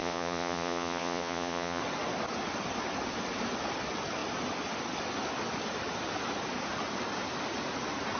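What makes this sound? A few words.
waterfall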